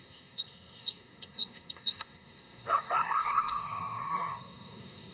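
Forest ambience of small birds chirping in short, high, repeated notes. About two and a half seconds in, a louder whistled call wavers, then holds steady for over a second and stops abruptly.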